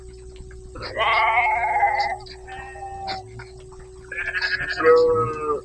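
A goat bleating: two long, quavering bleats, the first about a second in and the second near the end, with a fainter call between them.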